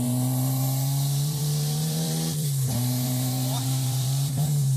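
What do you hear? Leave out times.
Turbocharged VW Gol G2's engine heard from inside the cabin, accelerating through the gears: the engine note climbs steadily, drops at each gear change, and the pattern repeats several times, with one stretch where it falls away as the throttle eases.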